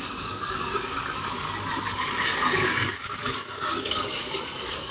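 Water splashing and rushing as a hooked pacu of about 7 kg fights on a taut fishing line at the pond's surface. A brief, louder, high-pitched rasp comes about three seconds in.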